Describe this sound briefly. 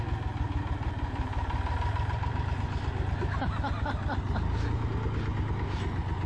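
Massey Ferguson 200 Turf tractor's three-cylinder engine running with a steady, rough pulse as the tractor is driven forward. It is not firing on all three cylinders, the owner thinks, and is starved of fuel and kept going with ether.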